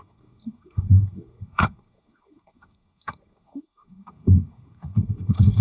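Computer mouse and keyboard clicks: a handful of separate sharp clicks spread over several seconds.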